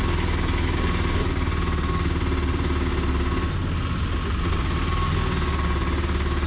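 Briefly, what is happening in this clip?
Three-wheeled auto rickshaw's engine running steadily while driving, heard from the passenger seat in the open cabin.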